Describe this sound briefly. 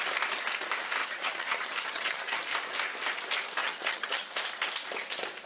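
Audience applauding.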